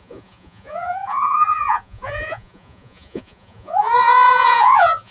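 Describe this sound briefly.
Laying hens calling in a deep-litter coop: a few short rising calls.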